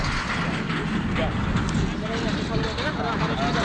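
Steady low rumble of wind buffeting the helmet camera's microphone on an open field, with faint distant voices of people talking from about one and a half seconds in.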